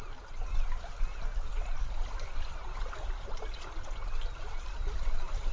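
River water flowing steadily, a continuous rushing with a deep, uneven rumble underneath.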